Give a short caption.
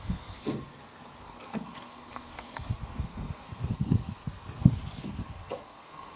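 Wind and water around a small fishing boat, an uneven low rumble.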